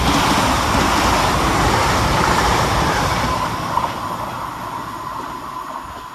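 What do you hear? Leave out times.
Hitachi Class 802 bi-mode train passing through the station at speed without stopping.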